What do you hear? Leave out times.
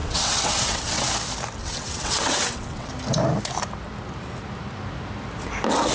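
A plastic bag rustles and bottles and containers are handled in a refrigerator, in several short bursts of crinkling and light knocks.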